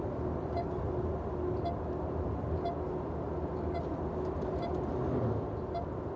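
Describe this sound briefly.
DAF truck engine and drivetrain running at road speed, heard inside the cab as a steady drone with a held whine.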